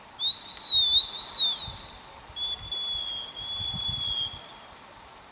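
A gundog handler's dog whistle blown in two long blasts: the first loud, its pitch wavering up and down, the second quieter and steadier. This is the kind of signal used to direct a retriever working at a distance.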